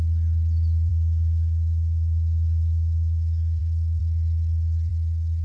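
Large Korean bronze temple bell (beomjong) humming after a strike, a deep steady tone slowly dying away. Its higher overtones fade out near the start.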